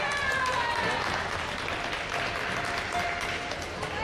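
Indistinct chatter of several voices in a large sports hall, with scattered sharp claps and clicks.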